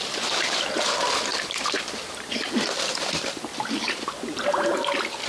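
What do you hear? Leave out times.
Water sloshing and splashing in a shallow plastic tub as a dog paws and dunks its head after live fish, in irregular splashes and slaps.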